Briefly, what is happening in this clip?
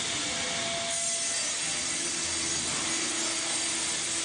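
Wravor 1200 Profi NB sawmill cutting line running, with saws cutting wood over a steady machine hum and conveyor noise.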